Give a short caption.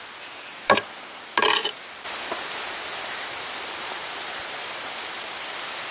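Kitchen handling sounds.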